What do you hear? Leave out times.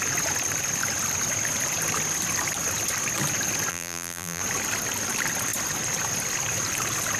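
Steady trickle of running water.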